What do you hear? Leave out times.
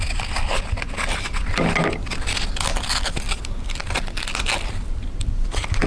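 Crisp sandwich cookies snapped and broken by hand over a ceramic plate: irregular cracks and crumbling, with broken pieces clinking and scraping on the plate.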